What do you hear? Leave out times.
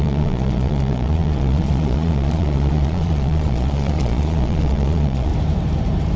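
Semi-truck's diesel engine droning steadily at cruising speed, with tyre and road noise, heard from inside the cab.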